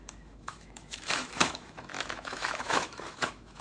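Toy packaging crinkling and tearing as it is pulled open by hand: a run of irregular crackles, busiest from about a second in until shortly before the end.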